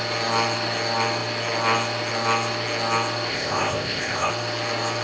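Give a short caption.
Stepper-motor-driven rose engine lathe cutting a workpiece.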